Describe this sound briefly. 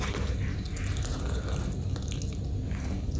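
Pet skunk chewing and biting a piece of chicken, a run of quick irregular wet clicks and smacks, over a steady low rumble.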